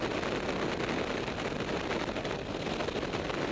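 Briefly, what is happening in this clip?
Steady wind rush on the microphone of a camera riding on a moving quad or motorbike, over the vehicle's engine and road noise while cruising.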